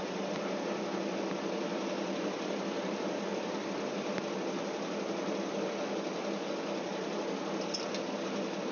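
A small motor running with a steady hum made of a few even tones; a short tick about seven and a half seconds in.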